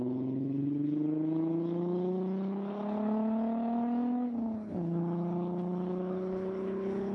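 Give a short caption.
12-valve VR6 engine and its loud, near-open exhaust under a hard pull.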